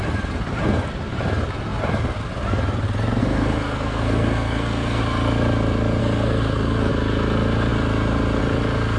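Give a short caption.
ATV engine running steadily under way on a dirt trail, heard from on the quad itself.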